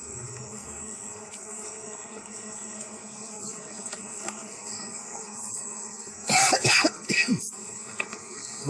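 Steady buzzing hum of Asian honeybees (Apis cerana) at an opened hive box. A person coughs loudly several times in quick succession just past the middle, then twice more, shorter, near the end.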